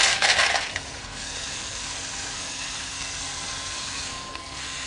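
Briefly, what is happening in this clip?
Electric motors and gearing of a motorised LEGO Technic 8043 excavator whirring as it swings and works its boom and arm actuators, with a regular clicking from the gear train.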